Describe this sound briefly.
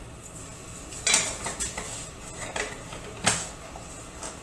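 A few faint clicks and light clatters as a router table's insert ring is set and twisted into its insert plate.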